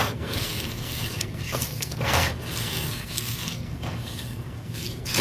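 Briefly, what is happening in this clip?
Hands crushing and crumbling powder-coated dry floral foam (Oasis) in a bowl of gym chalk and baby powder.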